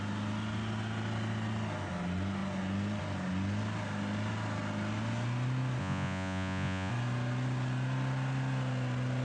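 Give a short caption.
Land Rover Defender engine revving hard under load in deep mud.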